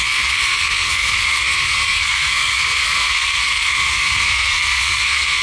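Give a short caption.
Steady insect chorus: a continuous high buzz that holds the same level, with no break or change.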